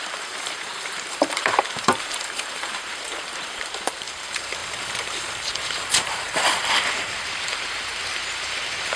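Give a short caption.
A few sharp knocks and clunks of a chainsaw being handled on a hollowed spruce log and wooden pallet.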